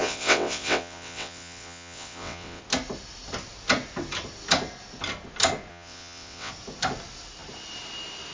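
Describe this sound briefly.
Metal clicks, knocks and scraping as bearings and a gear are pressed back onto a mitre saw's armature shaft in a shop press.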